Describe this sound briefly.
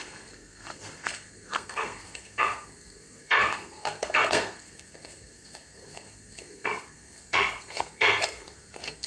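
Screwdriver working screws out of the plastic shell of a Bee-Bot toy robot: irregular small clicks, scrapes and taps of metal on plastic as the toy is handled.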